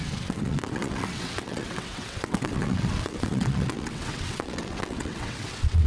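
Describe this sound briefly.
Aerial fireworks display: shells bursting overhead with dense crackling and repeated booms.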